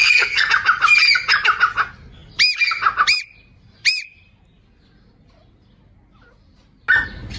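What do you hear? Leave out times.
Grey francolin calling.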